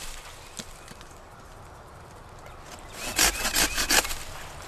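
Large folding pruning saw cutting into a rotten stump in search of fatwood: a sharp knock at the start, then a quick run of about four saw strokes a little after three seconds in.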